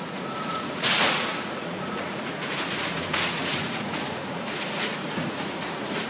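Large sheets of kraft packing paper being flapped, crumpled and smoothed by hand. A loud rushing swish comes about a second in and dies away fast, and shorter crackling rustles follow.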